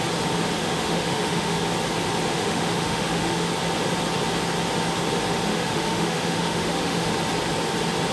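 Steady hiss with a low electrical hum and a faint higher steady tone: the background noise of an audio recording, with no other sound.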